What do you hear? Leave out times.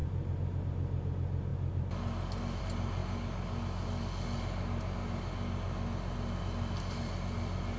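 Semi truck's diesel engine idling, heard from inside the cab: a steady low hum that steps to a different pitch a few times.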